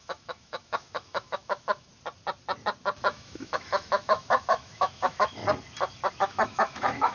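A hen clucking in a rapid, steady run of short calls, about four or five a second, getting louder about halfway through.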